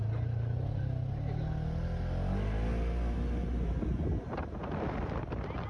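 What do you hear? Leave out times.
Side-by-side off-road vehicle's engine accelerating.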